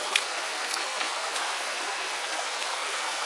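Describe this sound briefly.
Shallow rocky creek running and babbling over stones, a steady rush of water.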